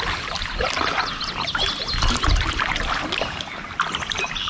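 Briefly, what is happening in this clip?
Kayak paddle strokes in calm water: the blades dipping in and water dripping off them, with scattered small clicks and a few low thumps.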